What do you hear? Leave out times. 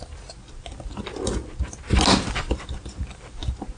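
Handling noise from a small plastic smartwatch being reassembled by hand, its display module pressed back into the plastic case: light rustles and small clicks.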